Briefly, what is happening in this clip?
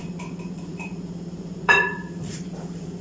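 Kitchenware being handled while batter is mixed in a ceramic bowl.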